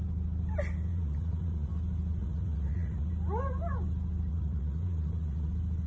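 Car engine idling, a steady low hum heard from inside the cabin. A brief high-pitched call breaks over it about three and a half seconds in.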